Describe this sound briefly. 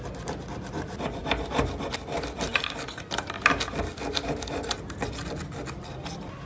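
Dried mud and rust crust being scraped and chipped off an old hammer head with a pointed metal tool: an irregular run of scratchy scrapes and small sharp knocks as clods break away onto a wooden bench.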